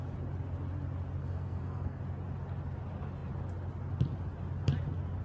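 Soccer ball being kicked, three sharp thuds in quick succession past the middle, over a steady low hum.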